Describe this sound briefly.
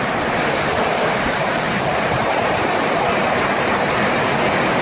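Torrential wind-driven rain in a thunderstorm microburst.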